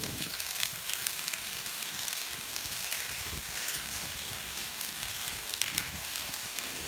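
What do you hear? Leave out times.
Hail and heavy rain pelting a concrete sidewalk: a dense, steady hiss of rain packed with many sharp ticks of hailstones striking the pavement.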